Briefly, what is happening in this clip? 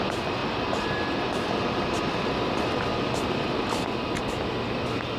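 Busy railway station hall ambience: distant crowd voices and footsteps echoing in a large hall.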